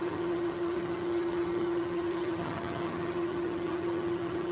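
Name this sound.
vacuum motor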